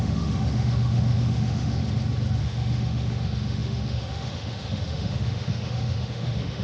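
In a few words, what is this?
diesel locomotive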